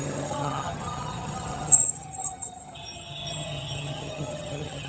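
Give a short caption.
Street procession noise: many motorcycle and vehicle engines running in a dense crowd, with men's voices calling out.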